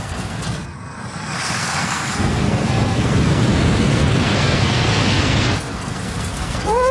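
Rushing wind and road noise of the Rimac Nevera electric hypercar at speed on a runway drag strip, without the pitched note of a combustion engine. Near the end a short pitched sound rises and then falls.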